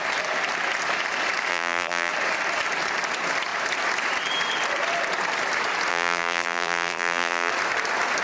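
Theatre audience applauding steadily at a quartet's close.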